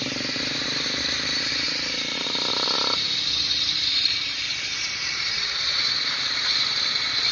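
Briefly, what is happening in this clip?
Sumitomo SH210 hydraulic excavator's diesel engine running while the machine works its boom and bucket.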